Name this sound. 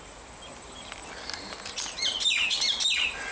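bird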